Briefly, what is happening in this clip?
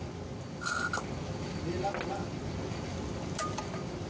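Scattered metallic clicks and clinks of a hand tool and small steel parts being worked loose from a drum brake's wheel cylinder and adjuster.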